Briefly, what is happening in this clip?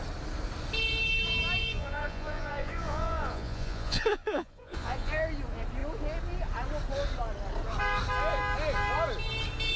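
A vehicle horn honking repeatedly in traffic.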